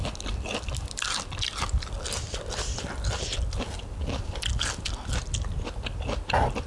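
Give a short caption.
Close-miked eating: a person chewing soft rice noodles and biting and crunching crisp fresh lettuce leaves.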